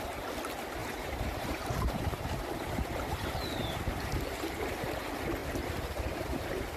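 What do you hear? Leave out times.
River water rushing and splashing through a riffle around a small floating boat, with a low wind rumble on the microphone.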